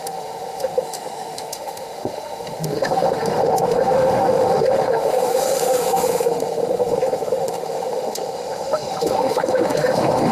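Scuba diver breathing through a regulator underwater, heard through a camera housing: exhaled bubbles gurgling out in a stretch starting about two and a half seconds in and again near the end, with a brief hiss between them. Scattered sharp ticks run throughout.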